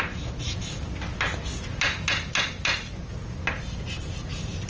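Chalk writing on a blackboard: a run of sharp taps as strokes begin, bunched in the middle, with faint scraping between them.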